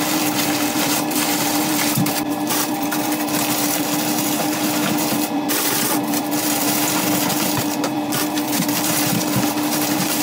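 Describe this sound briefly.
Plastic-bagged items rustling and crinkling as they are handled and stacked into a cardboard box, with irregular light knocks, over a steady electrical hum.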